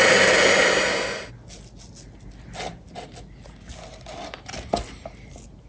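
Electric hand mixer whirring steadily as its beaters work flour into cake batter, fading out about one and a half seconds in. Then come faint scrapes and soft clicks of a spatula spreading thick batter in a metal bundt pan, with one sharper click near the end.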